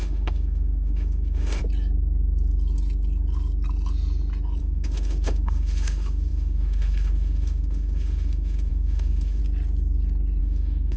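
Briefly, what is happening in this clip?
A person biting into and chewing a burger, with its paper wrapper crinkling in scattered crackles, over the steady low hum of a car engine idling.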